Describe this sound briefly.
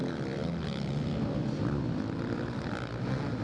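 A pack of motocross bikes with their engines revving, several engine notes rising and falling over one another as the riders throttle on and off.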